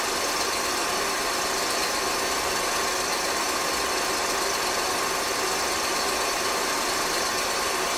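Diesel locomotive engine running steadily under an even hiss, unchanging in level throughout.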